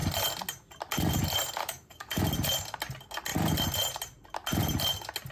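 Falcon 73cc two-stroke chainsaw being pull-started: six rope pulls about a second and a quarter apart, each a short burst of the engine cranking over without catching, even with petrol poured into the cylinder.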